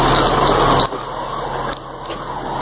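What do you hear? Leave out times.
A fire engine's engine running, with the broad scraping rustle of fire hose being pulled off the truck and dragged over asphalt and concrete.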